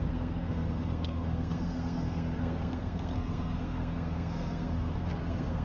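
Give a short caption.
Boat motor running steadily while trolling, with wind noise on the microphone.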